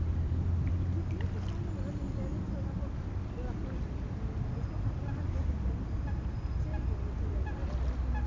Grote Dobbe, Zoetermeer
Water and bird sounds during sound walk
Zoetermeer, The Netherlands, 13 October 2010, ~17:00